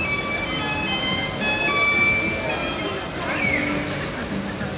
Stadtkern, Essen, Deutschland - essen, kettwiger str, children's merry-go-round
In der Fussgänger - Einkaufszone. Der Klang eines Kinderkarussels während der Ostermarkttage.
In the pedestrian - shopping zone. The sound of a children's merry-go-round during the easter market days.
Projekt - Stadtklang//: Hörorte - topographic field recordings and social ambiences
20 April 2014, 15:20